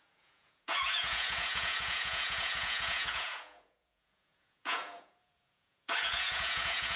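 Electric starter cranking the rebuilt Husqvarna FE 350-based 366 single-cylinder four-stroke dirt bike engine over in two spells of about three seconds, with a short blip between, the engine turning over at an even beat without catching. It does not fire because the spark plug cap is not fully seated on the plug.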